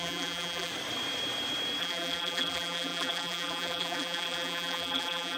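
Food processor motor running steadily with a constant high whine, blending butter, eggs and cottage cheese into a smooth dough mix.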